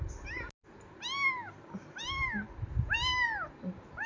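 Young kitten mewing three times, about a second apart, each call rising and then falling in pitch.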